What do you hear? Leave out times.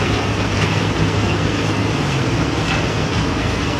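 Pond paddlewheel aerator running.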